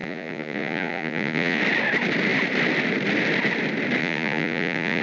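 Great blue heron chicks giving their rapid, clicking begging chatter, which grows louder about a second in as an adult feeds them at the nest.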